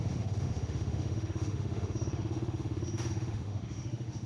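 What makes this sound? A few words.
motorbike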